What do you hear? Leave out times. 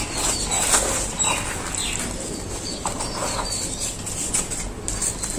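Close-miked eating sounds: deep-fried bread being torn and chewed, with soft crackles, wet mouth clicks and smacks. Small high chirps come in brief groups in the background.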